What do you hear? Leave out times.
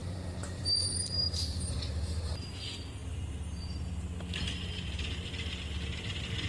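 Autocar ACX garbage truck with a McNeilus ZR body, its natural-gas engine running with a steady low drone.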